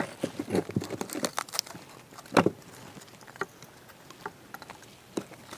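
Dried manzanita bark being crumbled by hand over a planted pot: faint, scattered crackles and light taps, with one louder crack about two and a half seconds in.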